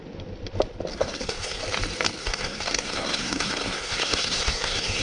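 Asparagus spears sizzling as they are laid by hand into a pan of hot, browned butter on a camping stove. The sizzle starts about half a second in and grows louder as more spears go in.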